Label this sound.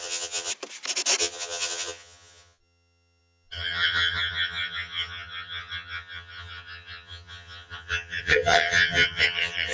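pencil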